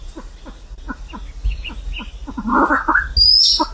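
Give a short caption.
Silver pheasants calling.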